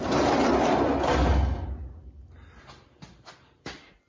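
A metal card file cabinet drawer running smoothly on freshly relubricated slides and stopping with a sharp knock about a second in, followed by a few faint clicks.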